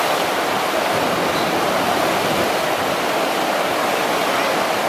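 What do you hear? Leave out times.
Steady, loud rushing of water on a sheet-wave surf simulator, a thin fast sheet pumped up a padded slope, with spray splashing off it.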